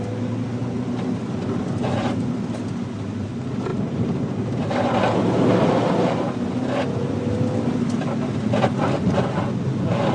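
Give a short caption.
Mazda Miata's four-cylinder engine running, heard from inside the cabin, under the wash of tyres on a flooded autocross course.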